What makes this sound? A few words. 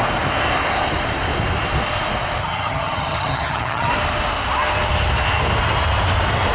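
jet engine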